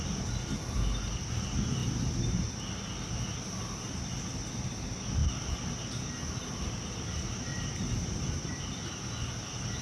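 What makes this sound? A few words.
insects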